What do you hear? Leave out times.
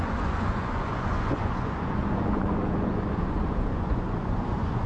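City street traffic noise, heard from a camera on a moving bicycle, under a steady low rumble.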